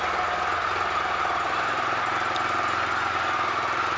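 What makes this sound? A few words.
motorcycle engine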